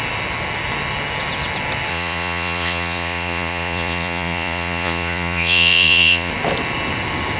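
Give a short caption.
Field ambience.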